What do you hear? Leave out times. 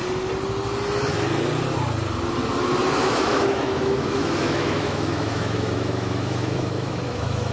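Motorcycle under way on the road, its engine running under a heavy rush and buffeting of wind on the microphone.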